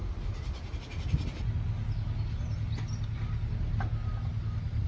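Farmyard ambience: faint bird chirps over a low steady hum that comes in about two seconds in, with a couple of light clicks.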